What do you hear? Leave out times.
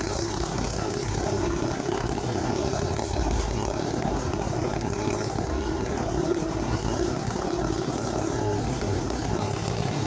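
Small minibike engine running steadily at cruising speed, close up from the bike the recording rides on, with wind rushing over the microphone.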